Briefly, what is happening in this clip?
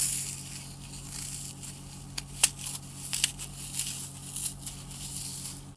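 Dry floral foam crunching and crumbling as a gloved hand squeezes and breaks it apart, in irregular bursts of crisp crackling.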